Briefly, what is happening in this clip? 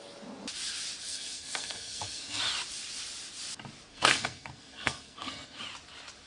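Chisel and mallet work cleaning out a rectangular pocket cut in plywood: stretches of rough scraping and rubbing strokes.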